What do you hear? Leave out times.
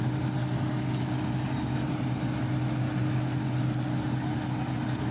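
Combine harvester fitted with a straw-collecting system, running steadily as it cuts standing wheat: a constant engine hum with the even clatter and rush of the working machinery.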